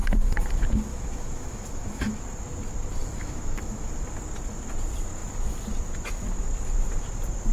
A recording taken during a walk on the bridge over the pond.
CT, USA, 17 September 2018, 14:00